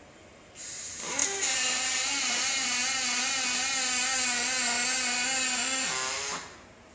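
Robotic MIG welder welding aluminium: a hiss starts under a second in, the arc strikes with a couple of sharp cracks, then buzzes steadily at one pitch with a high hiss for about five seconds before cutting off.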